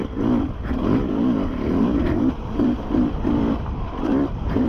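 Dirt bike engine revving in short repeated throttle bursts, its pitch rising and falling with each blip, as the bike is worked through a rut.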